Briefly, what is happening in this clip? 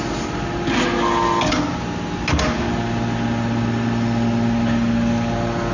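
Hydraulic metal-shavings baler running: a steady hydraulic pump hum whose tone shifts as the control valves are worked and the rams move under load. Several sharp metal clunks.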